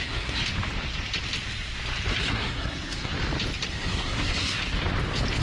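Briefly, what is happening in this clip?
Wind rumbling on the microphone out on open water, with scattered small clicks and crackles over it.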